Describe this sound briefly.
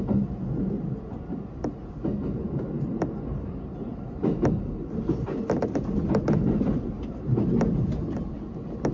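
E127 series electric train running along the line, heard from inside the front of the car: a continuous low running rumble that swells and eases, with many sharp clicks from the wheels going over the track.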